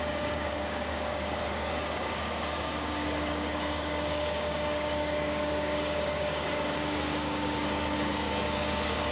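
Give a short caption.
Eastern & Oriental Express pulling slowly out, its coaches rolling past: a steady droning engine hum over a low rumble.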